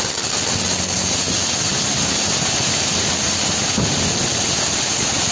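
Ground fountain firework (flower pot) spraying sparks with a loud, steady hiss, and a brief pop about four seconds in.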